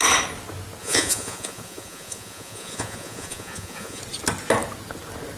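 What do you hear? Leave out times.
A few sharp plastic clicks and taps as the bare wire ends of a test lamp are pushed into the 16 A socket and the lamp holder is handled.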